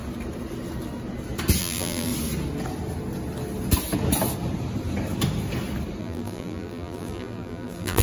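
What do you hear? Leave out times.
Clear PVC film crinkling and rustling in irregular bursts as welded bags and sheets are handled by hand, over a steady low hum.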